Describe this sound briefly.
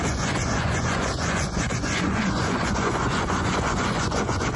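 A plastic bristle brush scrubbing wet marine vinyl upholstery in rapid, brisk strokes, working mildew stain remover into the mildew stains.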